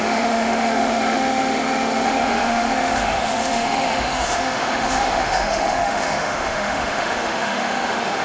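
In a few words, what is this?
RC truck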